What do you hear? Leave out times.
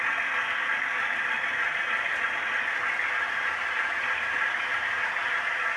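OO gauge model Class 47 diesel locomotive's DCC sound decoder playing a steady engine idle through the model's small speaker, thin, with little bass.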